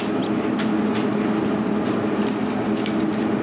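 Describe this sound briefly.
Steady mechanical hum.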